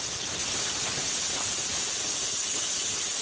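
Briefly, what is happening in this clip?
Vevor Cut 50P plasma cutter torch cutting through metal with its pilot-arc plasma arc: a steady, even hiss of compressed air blowing through the arc, with a squealing edge, held unbroken as the cut goes on.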